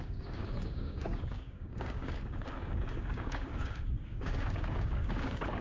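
Downhill mountain bike riding over rough trail: a steady low rumble with quick, irregular knocks and rattles as the bike hits the bumps.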